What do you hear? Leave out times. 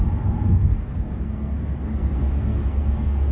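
Car cabin noise while driving at expressway speed: a steady low rumble of road and engine, with a couple of short clicks.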